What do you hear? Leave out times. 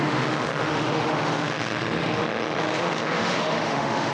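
Engines of several pre-war racing sports cars running hard.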